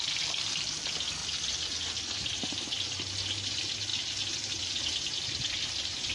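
Steady sizzling hiss of food cooking in a wok on the stove, with many small crackles.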